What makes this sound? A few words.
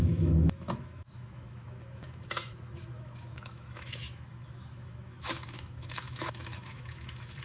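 meat tenderizer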